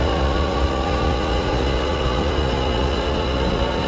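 Small two-stroke engine of a motorized bicycle running at a steady cruising speed, with a rough rumble of wind and road noise beneath.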